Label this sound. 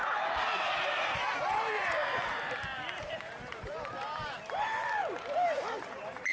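crowd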